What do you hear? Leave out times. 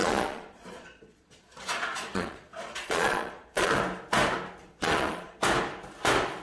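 Rusty sheet-steel classic car fender being stomped flat on a concrete floor to rough out its dents.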